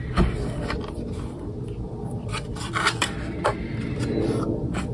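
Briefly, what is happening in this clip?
Hard plastic parts being handled and fitted together.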